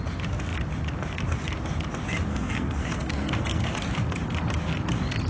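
Trigger spray bottle squirting water onto a wooden bird cage in repeated short sprays, each a brief click and hiss, over a steady low rumble.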